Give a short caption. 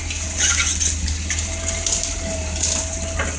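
Land Rover's engine running low and slow as it forces its way through thick bush, with branches and scrub cracking, snapping and scraping against the vehicle.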